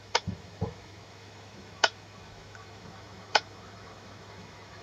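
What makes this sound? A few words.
click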